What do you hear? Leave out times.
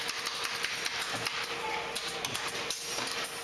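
Pneumatic staple guns firing in quick series of sharp clacks as canvas is stapled to wooden stretcher bars, over a steady machine hum.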